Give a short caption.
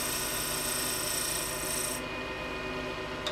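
Wood lathe motor running with a steady hum while a hand-held turning tool cuts into a spinning hardwood duck-call blank.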